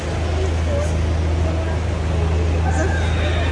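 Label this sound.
vehicle engine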